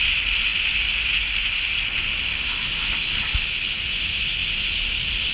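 Steady rushing road and wind noise of a car driving on a snow-covered highway, with a strong high hiss.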